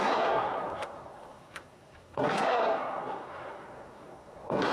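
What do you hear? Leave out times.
Shots from a 6.5 mm Carcano M38 bolt-action short rifle firing cast-bullet loads.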